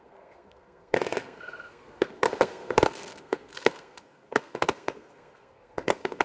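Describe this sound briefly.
Fireworks display.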